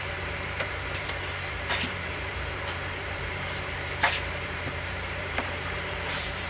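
Paper pages of a hardcover photobook being turned and handled, with several short crisp paper flicks and rustles, the loudest near the middle. A steady low hum runs underneath.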